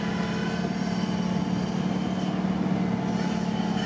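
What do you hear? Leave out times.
Off-road 4x4's engine running at a steady pitch as it crawls slowly through swamp reeds.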